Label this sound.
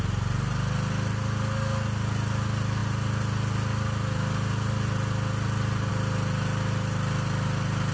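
excavator engine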